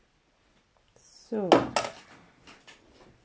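Mostly a woman's voice saying a drawn-out 'So'. Right after it comes one sharp click, then a few faint ticks and taps from handling the cross-stitch hoop, needle and thread.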